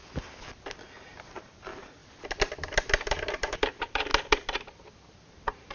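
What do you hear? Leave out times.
Scattered clicks, taps and small knocks of metal guitar hardware being handled and fitted on a clear acrylic guitar body.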